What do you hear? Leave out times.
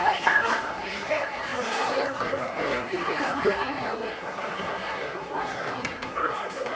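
People talking and chattering, several voices overlapping in a large, busy room.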